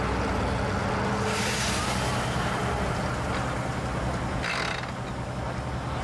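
Off-road vehicle engine running steadily, with a burst of hiss about one and a half seconds in and a shorter, sharper hiss near five seconds in.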